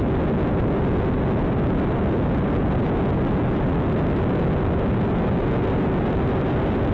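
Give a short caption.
Electric motor and propeller of an FPV aircraft buzzing at a steady pitch under loud rushing noise.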